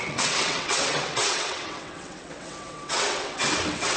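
Knocks and thumps of parts being handled and fitted into a soft-serve ice cream machine's freezing cylinder and hopper: several in the first second and a half, a quieter stretch, then two more after about three seconds.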